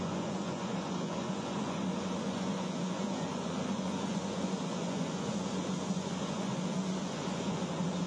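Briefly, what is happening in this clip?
Kubota combine harvester running with a steady drone as it cuts through standing maize stalks.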